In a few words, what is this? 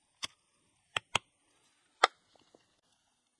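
knife chopping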